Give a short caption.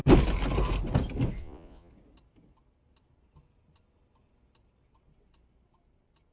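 A car crashing into the parked car with the dashcam.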